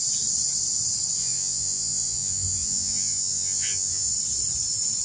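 Steady, high-pitched chorus of summer insects droning without a break, over a low rumble.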